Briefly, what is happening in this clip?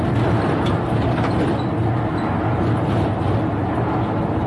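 Alexander Dennis double-decker bus running, heard from the driver's cab: a steady engine and drivetrain hum with a held tone that fades in and out, over road and tyre noise.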